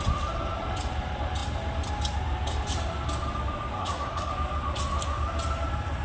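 Diesel train engine idling at a standstill: a steady low rumble with faint wavering tones above it, and irregular sharp clicks throughout.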